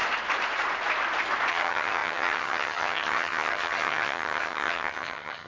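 Congregation applauding, many hands clapping at once, dying away near the end.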